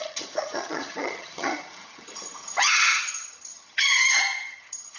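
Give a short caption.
Pumi puppy barking in high, yappy barks.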